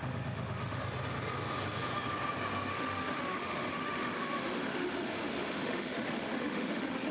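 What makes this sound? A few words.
freight train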